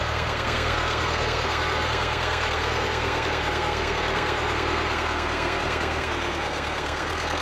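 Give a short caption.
International Harvester 785 tractor's diesel engine running steadily under load while pulling a reversible plough through the soil.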